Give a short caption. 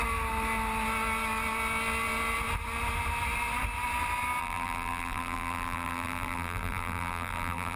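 Aussie Racing Car's Yamaha 1300 cc four-cylinder engine at racing revs, heard from inside the car. The pitch climbs steadily along the straights and drops at each gear change. It falls away a few times as the car slows for corners.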